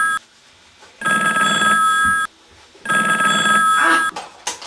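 Telephone ringing in rings of about a second with short gaps between: the end of one ring, then two full rings, cutting off about four seconds in. A voice is heard near the end.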